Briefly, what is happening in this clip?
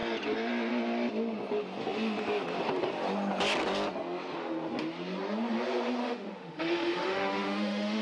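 Ford Escort RS Cosworth rally car's turbocharged four-cylinder engine revving hard. Its pitch climbs and drops again and again as it accelerates and lifts off for corners.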